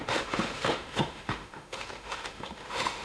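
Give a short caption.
Plastic wrapping and foil-wrapped trading-card packs crinkling and tearing in irregular bursts of rustling as a sealed hobby box is unwrapped and its packs are taken out and stacked.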